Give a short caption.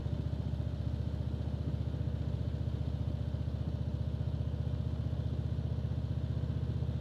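Touring motorcycle engine running steadily at cruising speed, heard from the rider's seat as a constant low drone.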